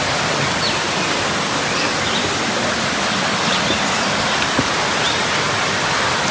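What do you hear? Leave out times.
Steady rush of falling water from a pair of jungle waterfalls, an even hiss with no rhythm. A few faint clicks are scattered through it.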